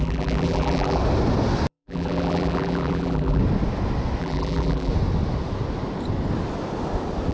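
Ocean surf breaking and washing up a sand beach, with wind buffeting the microphone. A brief silent gap cuts in about one and a half seconds in.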